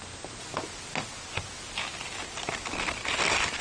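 Three sharp knocks as the plastic watch is handled on a wooden table, the loudest a little over a second in. Then a clear plastic bag crinkles as it is handled, loudest about three and a half seconds in.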